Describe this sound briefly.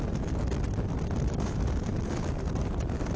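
Heavy wind buffeting the microphone on a bass boat running at speed across open lake water, with the steady drone of its outboard motor underneath.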